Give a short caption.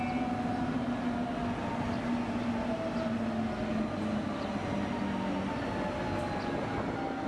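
CP Lisboa 2300/2400 series electric multiple unit running into the station and slowing, its whine falling steadily in pitch as it slows, with some wheel squeal.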